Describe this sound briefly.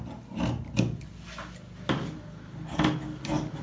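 Fabric scissors snipping through cotton tricoline.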